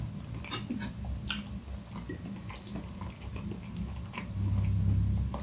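Close-miked chewing of instant noodles, with wet mouth sounds and a fork clicking now and then against a glass plate. A low steady hum comes in about four seconds in and is the loudest part.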